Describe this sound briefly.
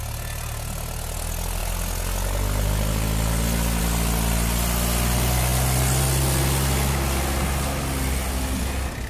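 Mahindra 575 DI tractor's four-cylinder diesel engine revving and labouring under the load of a fully loaded sand trolley, its pitch rising and falling again and again.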